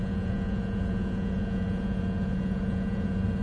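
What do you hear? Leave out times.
Food 3D printer's stepper motors running as the syringe extruder traces a small triangle.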